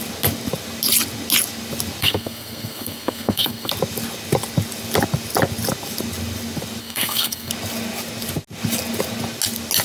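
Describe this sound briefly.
Fork mashing boiled potatoes in a stainless steel bowl: irregular clinks and scrapes of the tines against the metal, with soft squashing of the potato.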